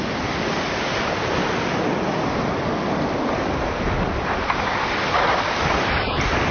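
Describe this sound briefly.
Whitewater rapids rushing around a kayak, a steady loud wash of water with wind buffeting the microphone.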